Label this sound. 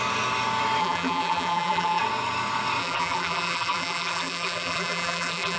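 bandsaw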